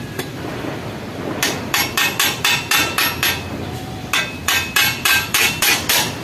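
Hammer tapping on metal in two quick runs of about eight ringing strikes, roughly four a second, with a short pause between.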